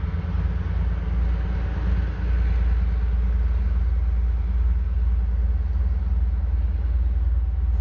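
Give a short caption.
Two-stroke V12 diesel of a Soviet M62-series locomotive running with a loud, steady, deep rumble.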